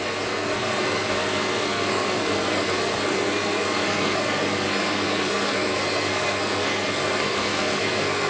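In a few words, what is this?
metal lathe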